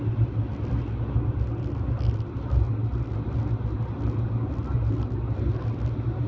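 Local passenger train running steadily, a constant low rumble of its engine and wheels on the rails.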